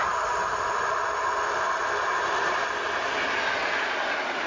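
EN57-type electric multiple unit approaching and running past on the line, its wheels on the rails making a steady rolling noise.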